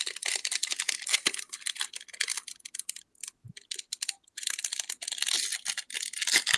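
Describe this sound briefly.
Foil O-Pee-Chee Glossy card pack wrapper crinkling and tearing as it is peeled open by hand, in two long stretches of dense crackling with sparser crackles between.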